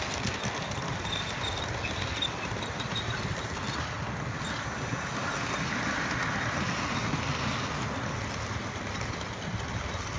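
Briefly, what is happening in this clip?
Model GWR pannier tank locomotive and its train of wagons running past on the track.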